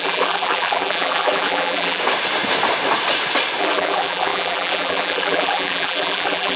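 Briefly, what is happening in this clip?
Wheels of a passenger train carriage clattering over the rail joints as the train pulls out of the station, heard from inside the carriage.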